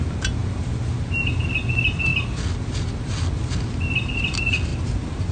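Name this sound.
bird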